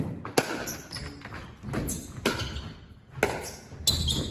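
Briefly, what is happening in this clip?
Pickleball play in a gymnasium: sharp paddle hits on the plastic ball and the ball bouncing on the hardwood floor, echoing in the hall.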